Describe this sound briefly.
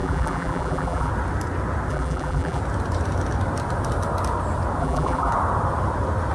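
Steady low outdoor rumble, with a few faint clicks scattered through it.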